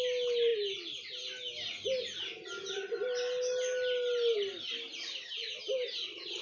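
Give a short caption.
A caged puter pelung dove cooing over and over.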